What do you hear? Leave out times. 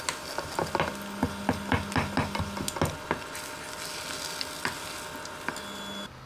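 Wooden spatula and chopsticks tapping and scraping against a ceramic-coated frying pan as a thin layer of egg is spread and rolled into a tamagoyaki.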